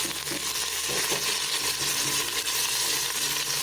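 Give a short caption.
Chicken pieces frying in hot oil in a pot, a steady loud sizzle as they brown, with a few light knocks as pieces are lifted out.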